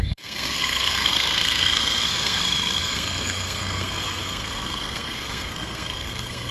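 Regner Class A Climax live-steam garden locomotive running, heard as a steady hiss with a faint low hum that slowly fades. It is preceded by a brief low rumble that cuts off abruptly about half a second in.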